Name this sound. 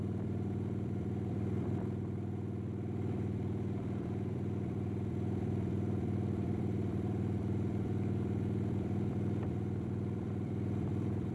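vehicle engine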